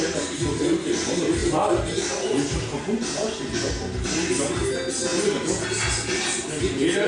jahnstub'n, jahnstr. 37, 6020 innsbruck
Innsbruck, Austria, 27 December